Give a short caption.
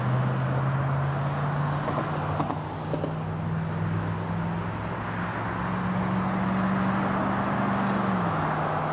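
Freeway traffic: a steady rush of tyres on the road surface, with the low engine hum of passing vehicles rising and falling in pitch.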